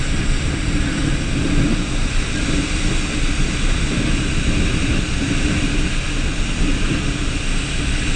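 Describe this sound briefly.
Fire hose streams spraying water fog onto a burning fuel fire: a steady rushing noise with a low rumble underneath.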